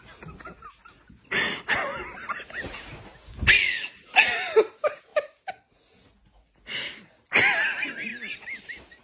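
A pug whining and squealing excitedly in several bouts of wavering, high cries with short pauses between, the longest near the end.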